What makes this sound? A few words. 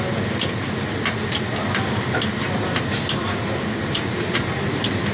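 wrench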